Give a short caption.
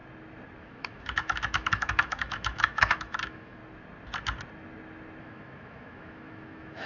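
Typing on a computer keyboard: a few single clicks.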